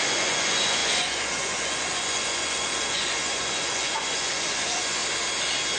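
INDEX CNC lathe running, a loud steady machining noise with a thin high whine over it; a low hum comes in about half a second in and drops away about four and a half seconds in.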